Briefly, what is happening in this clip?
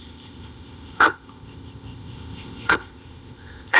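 Watercock calling.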